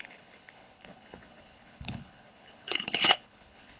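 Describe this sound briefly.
A run of light ticks with one sharp knock.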